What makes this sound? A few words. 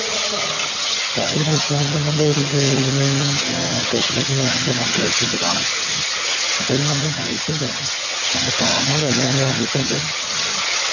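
water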